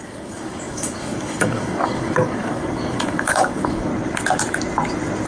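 Scattered light clicks and taps of a kitchen utensil against a bowl of batter, about a dozen irregular knocks, with a few quick runs near the middle.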